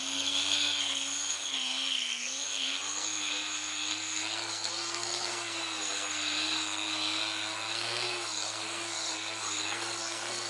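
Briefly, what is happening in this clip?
Handheld electric power tool running continuously as it sands and cleans a metal surface.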